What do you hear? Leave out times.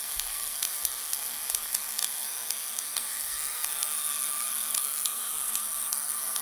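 High-voltage corona discharge in a homemade ozone generator: a steady electrical hiss with several fixed high tones and irregular sharp crackles.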